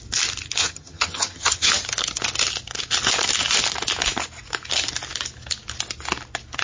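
Foil wrapper of a Pokémon TCG Rebel Clash booster pack crinkling and tearing as it is opened by hand, a dense irregular crackle.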